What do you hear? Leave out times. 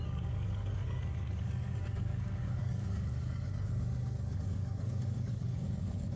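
BNSF freight train passing at a grade crossing.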